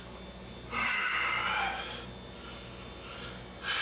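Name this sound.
breathing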